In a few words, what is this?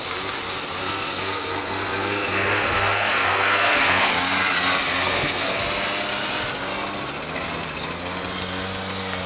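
scooter engine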